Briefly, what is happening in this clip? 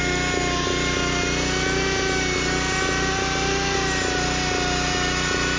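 Handheld corded electric power tool running continuously as it is worked along the edge of a wooden frame board, its motor whine wavering in pitch as the load changes.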